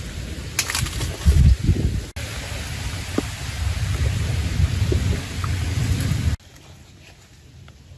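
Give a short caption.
Hands scooping and splashing in a shallow trickle of stream water, with small clicks and splashes.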